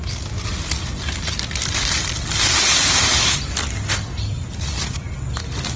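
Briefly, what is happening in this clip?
Dry palm leaves rustling and tearing as they are worked.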